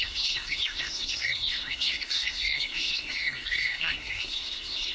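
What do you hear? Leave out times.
Many small songbirds chirping and twittering together in a dense, continuous chorus of short, high calls.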